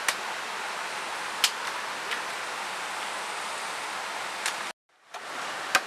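Steady rush of a fast rocky mountain river running over rapids, with a few sharp clicks standing out of it. The sound cuts out for about half a second about four and a half seconds in, then the river rush returns.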